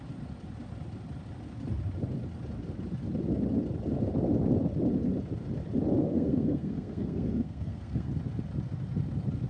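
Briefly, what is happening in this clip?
Diesel engine of an International garbage truck with a Heil Durapack 5000 rear-loader body running at low speed, with wind buffeting the microphone.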